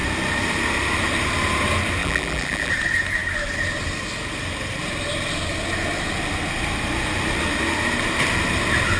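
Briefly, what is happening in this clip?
Go-kart engine running hard, heard close up from on board the kart.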